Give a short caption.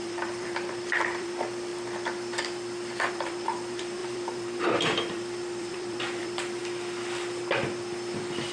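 A steady background hum.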